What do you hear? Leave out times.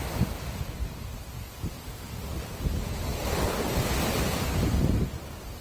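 Steady rushing noise of sea waves and wind, surging and easing in swells.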